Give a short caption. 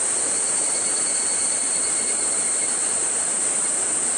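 Steady rushing of water flowing through a rocky stream channel and pouring into a pool, an even hiss with no break or change.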